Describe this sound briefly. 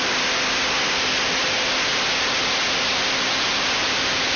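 Onboard audio from a flying Clouds Fly 127 RC plane: a steady rushing hiss of airflow over the camera microphone, with a faint steady motor and propeller hum underneath.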